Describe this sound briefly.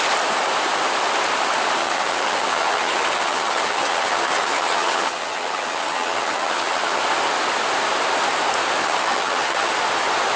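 Steady rush of flowing creek water.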